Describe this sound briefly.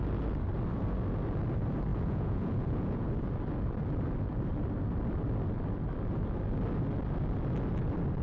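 2010 Triumph Bonneville T100's 865 cc air-cooled parallel-twin engine running steadily under way in traffic.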